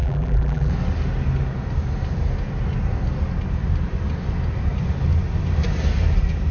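Steady low rumble of a car driving in traffic, heard from inside the cabin: engine and tyre noise with no distinct events.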